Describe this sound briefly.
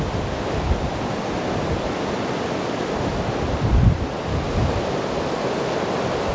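Storm-force wind rushing steadily over the wash of storm-surge waves and floodwater.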